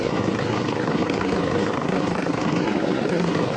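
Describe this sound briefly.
Tandem-rotor heavy-lift helicopter hovering overhead with a sling load on its cables: steady, unbroken rotor and engine noise at an even level.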